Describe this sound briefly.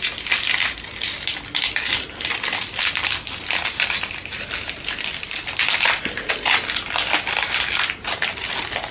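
Wrapper of a Feastables Deez Nutz chocolate bar crinkling as it is torn and peeled open by hand, in irregular crackles.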